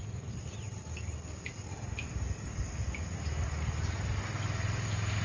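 Outdoor field ambience: a steady insect hiss over a constant low rumble, with a few faint short chirps.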